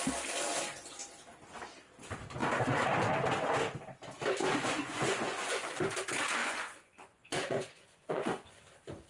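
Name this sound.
water tap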